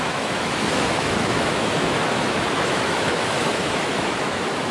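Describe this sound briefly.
Ocean surf breaking and washing up on a sandy beach: a steady rush of waves.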